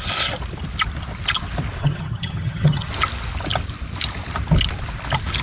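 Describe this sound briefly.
Steady low rumble of wind and water around a floating raft, with a few soft knocks spread through.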